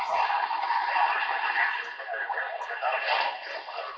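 CB base station radio's speaker putting out steady static, with faint garbled voices coming in on skip. The sound is thin and tinny, with no bass.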